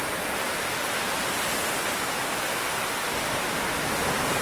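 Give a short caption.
Steady wash of ocean surf on a beach.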